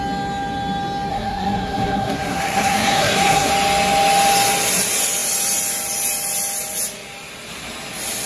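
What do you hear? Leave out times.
Miter saw cutting through a wide hardwood board.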